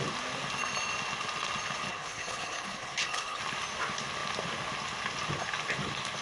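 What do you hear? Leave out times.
A small steel spoon tapping and clinking against the steel cups of a masala spice box.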